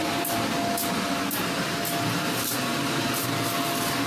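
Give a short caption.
Electric fan motor running steadily.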